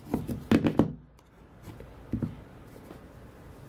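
Hands handling power banks on a desk: a few light knocks and taps in the first second and one more soft knock a little past the middle, then quiet handling and faint room noise.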